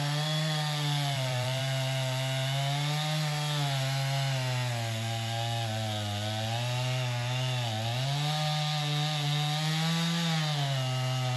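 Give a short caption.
Two-stroke chainsaw running at full throttle, cutting into a standing tree trunk. The engine pitch sags and recovers again and again as the chain bites into the wood.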